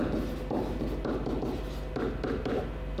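Dry-erase marker writing on a whiteboard: a quick string of short strokes and taps as a word is written out.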